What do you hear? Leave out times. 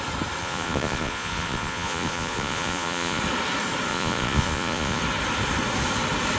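K-102G4 model jet turbine in a Top RC Cougar RC jet whining steadily.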